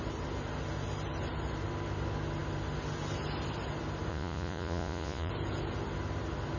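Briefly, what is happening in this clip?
Probatone P12 Series 2 coffee roaster running: a steady mechanical hum and rush.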